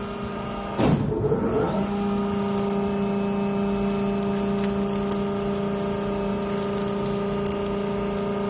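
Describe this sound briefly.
Hydraulic clothing-bale press running, its pump motor giving a steady hum.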